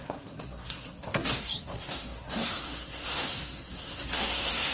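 A bag and its packaging rustling and crinkling as someone rummages through it, with a few light handling knocks early on, getting louder in the second half.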